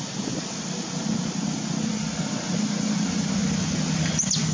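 A steady low motor hum, with one short high chirp about four seconds in.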